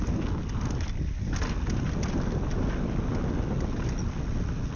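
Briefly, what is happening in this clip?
Mountain bike descending a dirt singletrack at speed: tyres rumbling over the ground and wind buffeting the camera microphone, with scattered rattles and knocks from the bike.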